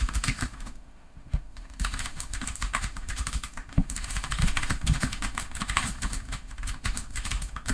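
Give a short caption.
Typing on a computer keyboard: fast, continuous runs of key clicks, broken by a few brief pauses.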